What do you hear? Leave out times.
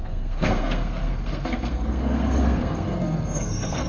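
Automated side-loader garbage truck working its lift arm: the diesel engine revving up and down to power the hydraulics as the arm grabs a cart, raises it over the hopper and dumps it, with repeated clanks and bangs of the cart and arm.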